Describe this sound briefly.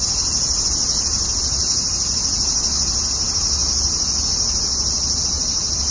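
Cicadas singing in a continuous, high-pitched chorus that holds steady without a break.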